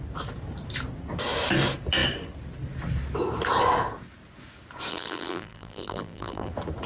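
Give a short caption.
Close-miked slurping of spicy Buldak instant noodles.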